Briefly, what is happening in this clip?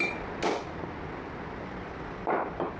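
Knife blade striking a wooden chopping block as mutton is cut into pieces: about fifteen sharp, irregular knocks with pauses between them.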